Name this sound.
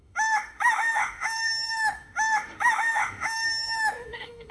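rooster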